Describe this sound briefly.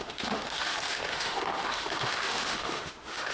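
Cardboard shipping box being opened and handled, and crumpled brown kraft packing paper rustling and crinkling as it is pulled out. The rustling comes in stretches with a few short pauses.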